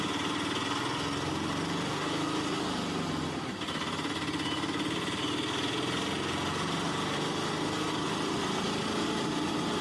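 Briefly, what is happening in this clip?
Steady truck engine running.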